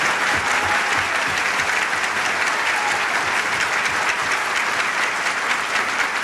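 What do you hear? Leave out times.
Audience applauding steadily, a dense sustained clapping from a large crowd.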